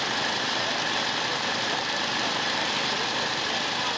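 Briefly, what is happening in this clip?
An engine running steadily at idle, an even, unbroken noise with no change in pitch or level.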